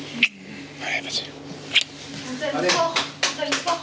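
Low, indistinct voices of two people talking close together over a steady low hum. Two sharp clicks come through, one near the start and one about two seconds in.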